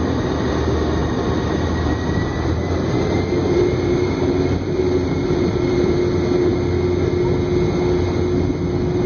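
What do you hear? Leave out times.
Cabin sound of a Boeing 717's rear-mounted Rolls-Royce BR715 turbofan engines running as the jet taxis.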